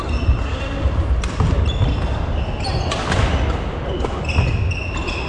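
Badminton shoes squeaking on a wooden sports-hall floor, several short squeaks, with thudding footfalls and a few sharp knocks of rackets hitting shuttlecocks, echoing in a large hall.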